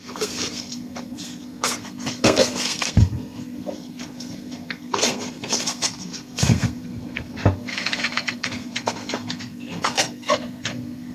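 Cooking utensils being handled: a spoon clinking, knocking and scraping against a pot and bowl in irregular short strokes, with one sharper knock about three seconds in, over a faint steady hum.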